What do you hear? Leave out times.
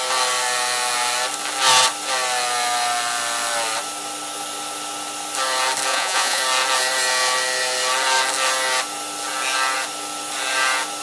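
Drill press spinning a homemade drum sander, with plywood pressed against the sandpaper drum in repeated passes: a steady motor hum under a rough sanding rasp that comes and goes as the wood touches the drum.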